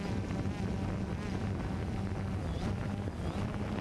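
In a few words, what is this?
drone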